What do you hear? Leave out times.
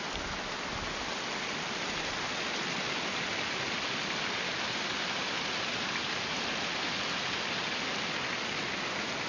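Waterfall spilling down a limestone rock face and splashing into the pool below.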